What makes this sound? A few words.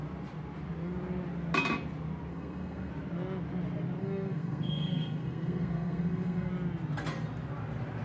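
funnel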